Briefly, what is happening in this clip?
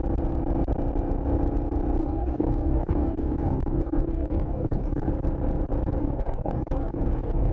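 Aprilia Shiver motorcycle's V-twin engine running at a steady cruising speed, heard from a camera mounted on the bike, over a heavy low rush of wind and road noise. The engine pitch holds nearly even, with only small rises and falls.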